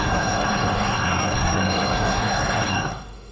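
Electric bell ringing continuously, then cutting off suddenly about two and a half seconds in as the electricity fails.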